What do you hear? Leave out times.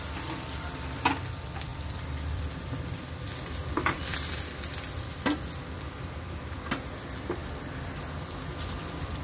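Oil sizzling steadily as kebabs and koftas shallow-fry in a frying pan, with a few sharp clicks and knocks of spatulas against the pan.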